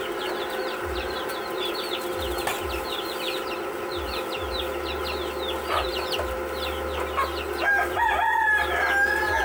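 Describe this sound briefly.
Roosters crowing several times.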